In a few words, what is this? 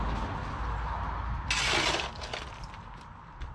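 shovel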